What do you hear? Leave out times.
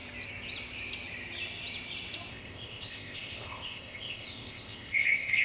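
Birds chirping.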